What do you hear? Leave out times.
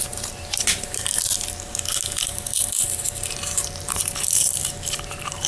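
Popcorn being chewed close to the microphone: irregular crisp crunches.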